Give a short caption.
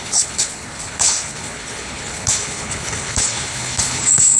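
Basketball bouncing on a hard outdoor court.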